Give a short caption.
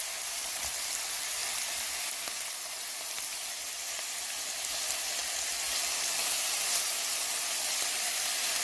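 Pork belly slices, whole garlic cloves and onion sizzling steadily in a hot grill pan, with a few light clicks.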